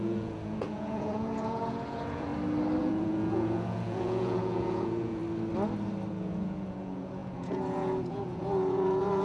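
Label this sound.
car engine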